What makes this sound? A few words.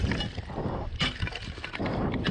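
ice chisel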